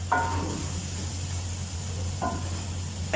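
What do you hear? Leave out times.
Tomato masala sizzling in an aluminium karahi while a wooden spoon scrapes and knocks against the pan in about eight separate strokes, a few with a short metallic ring.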